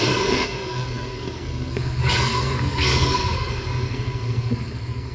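Sliced onions hitting hot cooking oil in a large pot, sizzling loudly at once. The sizzling surges twice more, about two and three seconds in, then settles to a steadier, fading hiss over a low hum.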